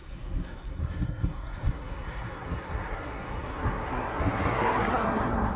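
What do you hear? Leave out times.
Wind buffeting the microphone on a moving bicycle.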